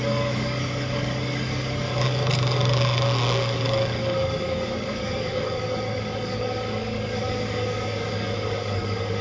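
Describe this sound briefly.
Motorcycle engine running at low road speed, heard from a camera mounted on the bike.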